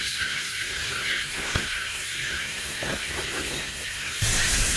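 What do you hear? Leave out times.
Steady high hiss of summer forest ambience with no distinct events.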